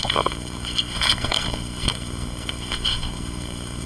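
A few sharp clicks and crunchy knocks close to the microphone, the loudest right at the start and a few more over the next two seconds: handling noise in a small aluminium boat while an angler plays a hooked bass on rod and reel.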